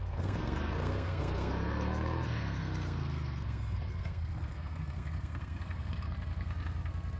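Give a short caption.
Small garden-tractor engine running hard and being revved up and back down several times.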